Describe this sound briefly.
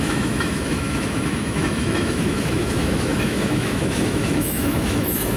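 A passing train's flatcars, loaded with highway trailers, rolling by on the rails: a steady rumble of steel wheels with scattered clicks over the rail joints.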